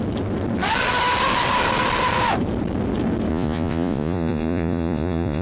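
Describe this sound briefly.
A steady low rumble of airliner cabin noise with scattered knocks and scuffling from a struggle at the emergency exit.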